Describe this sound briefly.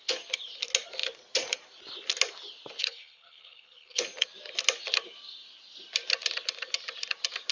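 Sharp mechanical clicks and clacks of a three-pole magnetic contactor, its armature snapping as its top button is pressed and released by hand.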